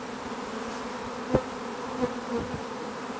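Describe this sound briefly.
Dense, steady buzzing of a huge western honey bee swarm arriving at and moving into a hive box: one continuous hum with overtones, with a few faint ticks scattered through it.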